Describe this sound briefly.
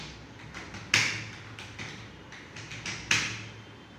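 Keys clicking on a computer keyboard as a passage is typed.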